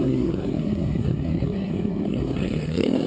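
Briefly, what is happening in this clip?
450cc four-stroke motocross bike's single-cylinder engine at race pace, its revs climbing and dropping over and over as the throttle is worked through the gears.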